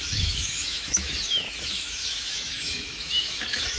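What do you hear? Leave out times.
Garden birds chirping and calling without a break, many short high chirps overlapping one another.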